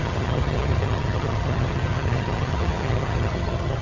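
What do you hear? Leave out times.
Semi-truck diesel engine idling with a steady low drone.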